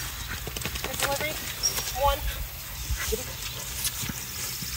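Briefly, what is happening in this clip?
Footsteps swishing through tall grass.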